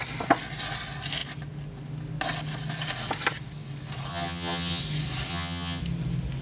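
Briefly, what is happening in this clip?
Paper pages of a dot-grid notebook being turned and smoothed flat by hand: rustling and rubbing of paper in two long stretches.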